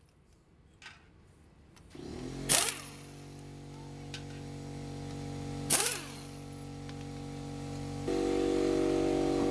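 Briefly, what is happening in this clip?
Pneumatic impact wrench spinning lug nuts off a pickup truck wheel in about five short loud bursts, some ending with a falling whine as the tool spins down.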